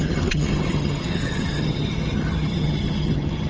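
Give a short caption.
A steady low motor hum.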